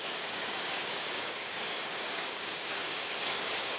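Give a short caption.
Long freight train climbing a tight curve: steady rolling noise of the cars on the rails, with high-pitched wheel squeal from the curve.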